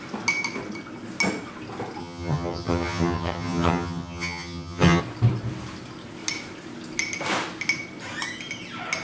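Metal spoon clinking and scraping against a small glass measuring cup as melted soap base is scooped and poured into a mold. Scattered sharp clinks, some ringing briefly.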